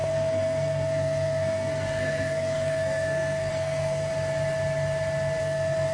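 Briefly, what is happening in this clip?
Vacuum pump running steadily, drawing vacuum on the resin infusion mould: a low hum with a constant high-pitched whine over it.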